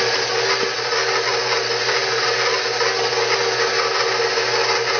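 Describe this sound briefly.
KitchenAid stand mixer's motor running steadily as its flat beater mixes batter in a stainless steel bowl.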